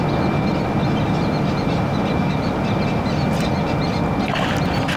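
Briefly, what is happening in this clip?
Steady low outdoor rumble.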